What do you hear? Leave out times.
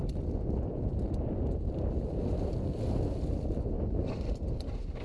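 Wind rushing over an action camera's microphone as a mountain bike rolls fast down a bumpy grassy trail, with scattered clicks and rattles from the bike.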